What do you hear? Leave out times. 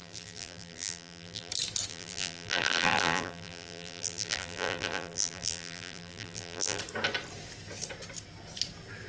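Irregular small clicks and taps of a precision screwdriver and a small plastic remote control being worked on and handled, opening its battery compartment, with parts knocking on the desk.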